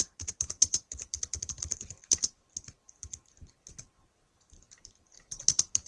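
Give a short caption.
Typing on a computer keyboard.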